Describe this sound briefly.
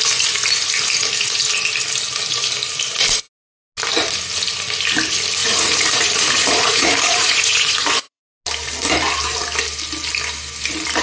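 Sliced onions frying in hot oil in an aluminium pressure cooker.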